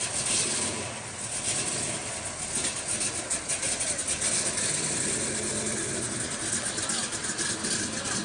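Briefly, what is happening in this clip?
Classic American cars' engines running as the cars drive off slowly through a parking lot, with people talking in the background.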